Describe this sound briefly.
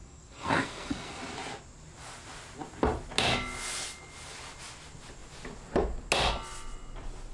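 Wooden jig parts being handled by hand: irregular sharp knocks of wood on wood, with a few longer scraping rubs as pieces slide against each other.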